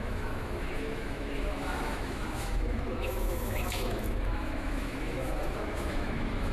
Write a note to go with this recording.
From the station platform to lobby, Escalator noise, Messages broadcast station, Out of the station to the station exit direction, Binaural recording, Zoom H6+ Soundman OKM II